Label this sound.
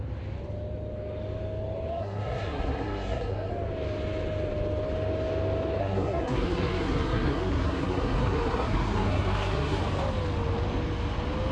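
military vehicle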